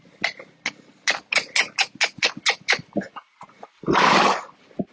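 A dog on a hard floor, its claws clicking in quick runs of about four a second, then one short, rough, noisy sound from the dog about three and a half seconds in.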